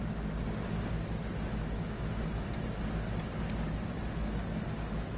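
Carrier rooftop air-conditioning unit running in two-stage cooling: a steady hum from its two compressors under the even rush of its condenser fans.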